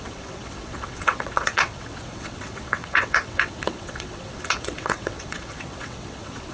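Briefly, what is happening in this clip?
Silicone push-pop fidget toy having its bubbles pressed one after another: a long string of short pops at an uneven pace, some coming in quick runs of three or four.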